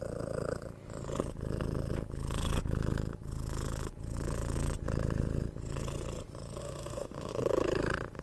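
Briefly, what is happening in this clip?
Domestic cat purring close to the microphone: a steady rumble that pulses in a regular rhythm.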